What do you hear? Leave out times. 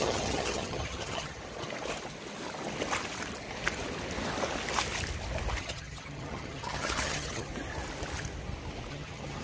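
Lake water splashing as a standard poodle wades and paddles through the shallows, over small waves lapping at the shore.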